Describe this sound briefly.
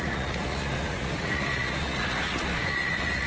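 Mexico City Metro train.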